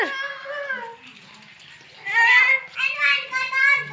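A child's high-pitched voice calling out without clear words. It opens with a quick rising-and-falling squeal, goes quieter for about a second, then breaks into louder shouts in the last two seconds.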